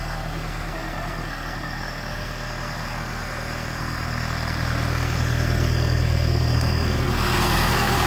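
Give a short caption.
Takeuchi TB240 mini excavator's diesel engine idling steadily.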